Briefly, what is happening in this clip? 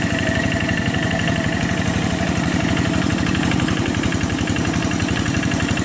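Single-cylinder diesel engine of a two-wheel hand tractor running steadily under load with a rapid, even chugging, as it pulls through a flooded rice paddy on cage wheels.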